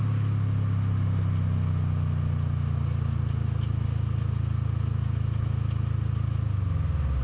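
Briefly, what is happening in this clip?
Turbocharged EJ20 flat-four of a Subaru Liberty RS running through a 3-inch Hi-Tech exhaust, heard at the tailpipe while driving.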